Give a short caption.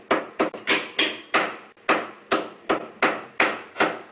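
Wooden pestle pounding cardamom pods in a small steel cup.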